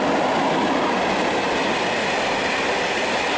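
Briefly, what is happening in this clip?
Freight train hauled by a PKP Cargo ET41 twin-section electric locomotive passing through a station.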